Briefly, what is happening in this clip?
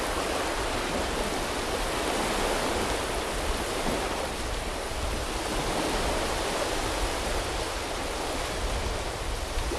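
Small waves washing onto a beach.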